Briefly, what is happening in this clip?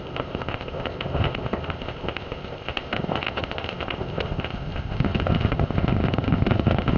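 Mountain bike rolling along a gravel dirt road, tyres crunching over stones and the bike rattling with a dense run of small clicks.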